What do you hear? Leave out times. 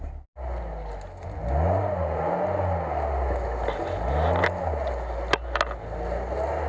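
Lada Niva (VAZ-2121) engine revving up and down again and again as the car crawls over rough forest ground.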